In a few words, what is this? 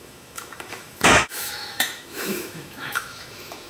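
hand slap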